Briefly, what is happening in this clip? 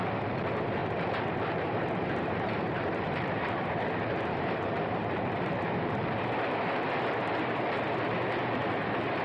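Diesel-hauled freight train running at speed: a steady rumble of wheels on rail.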